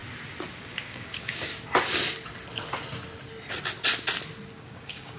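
Boiled crawfish being peeled by hand over an aluminium foil pan: scattered small clicks and cracks of shells breaking, with two louder bursts about two and four seconds in.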